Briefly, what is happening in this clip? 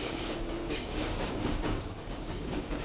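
R142A New York subway car running along the track.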